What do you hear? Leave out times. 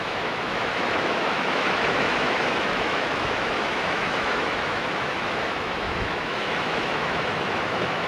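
Ocean surf washing in and breaking on the shore.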